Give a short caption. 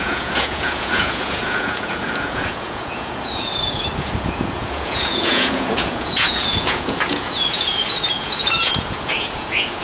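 Scattered metal clanks and knocks as a raku kiln is opened and the hot pot is moved into a trash can of combustible material.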